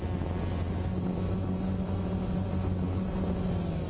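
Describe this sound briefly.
DJI Phantom FC40 quadcopter's motors and propellers whirring, heard from the camera on the drone itself: a hum of several steady tones over a constant thin high whine.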